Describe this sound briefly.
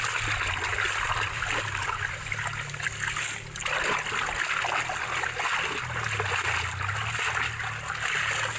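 Hands splashing and sloshing through shallow water held in a fine mesh fishing net, with irregular short splashes and drips.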